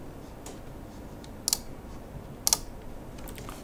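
A few faint, separate clicks at a computer, about a second apart, over quiet room tone.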